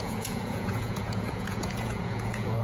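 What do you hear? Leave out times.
Cardboard watch box and its packaging insert being handled as a smartwatch is taken out: scattered light clicks and rustles.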